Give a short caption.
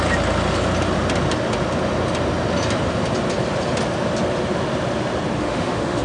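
JCB 3DX backhoe loader's diesel engine running steadily while the machine works soil.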